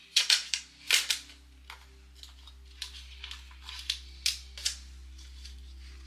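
Sharp clicks as a laptop SO-DIMM memory module is pushed back into its slot and its retaining clips snap: a quick run of loud clicks in the first second and a half, then softer clicks between about three and five seconds, over a low steady hum.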